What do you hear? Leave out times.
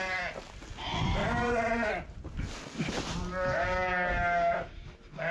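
Sheep bleating, about four wavering calls one after another: the flock calling for feed.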